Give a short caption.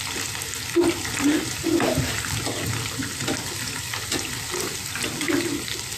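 Breadcrumbed macaroni balls deep-frying in hot oil, a steady bubbling sizzle. Metal tongs turning the balls add scattered sharp clicks and taps against the pot.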